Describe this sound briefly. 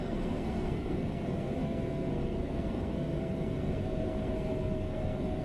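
Inside a moving city bus: the steady running noise of the bus.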